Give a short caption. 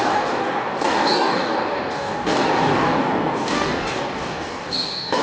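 Tennis ball struck by rackets in a serve and rally.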